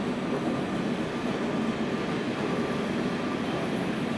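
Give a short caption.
SBB RABe 511 Stadler KISS double-deck electric train running slowly through the station, a steady rumble with a low hum.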